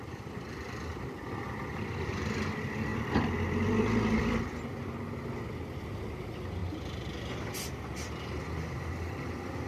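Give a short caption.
Diesel dump truck engine running and revving up several times while its tipper bed is raised to dump a load of soil.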